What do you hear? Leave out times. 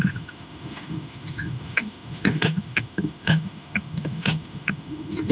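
Metal parts of a scooter's centrifugal clutch and variator pulley being handled and set down on a wooden bench.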